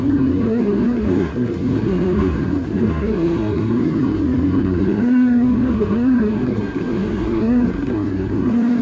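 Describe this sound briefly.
2005 Yamaha YZ250 two-stroke dirt bike engine under load on a hill climb, revving up and down over and over as the throttle is worked.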